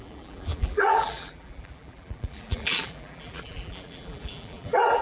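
A dog barks once, then twice in quick succession near the end, with a sharp click in between.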